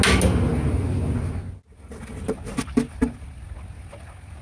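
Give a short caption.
RCX X-1504 four-channel power amplifier running with a steady hum and fan noise.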